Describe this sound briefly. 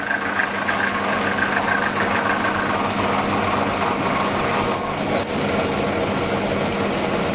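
Milling machine running with its face-milling cutter taking a cut across the top of a metal truck body: a steady machining drone and whine.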